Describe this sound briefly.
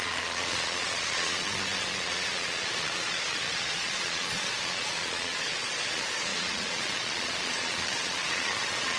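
Model trains running on a layout: a steady rolling noise of wheels on the track, with a faint low hum that comes and goes.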